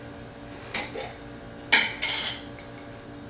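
Small glass clinks while olives are taken from a glass olive jar for a martini garnish: a light clink about a second in, then a sharper clink with a short rattle about two seconds in.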